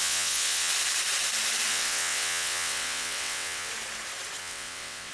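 White wine hitting a hot pan of risotto rice toasting with onion and garlic, hissing and sizzling loudly as it boils on contact, then slowly dying down as the wine starts to reduce.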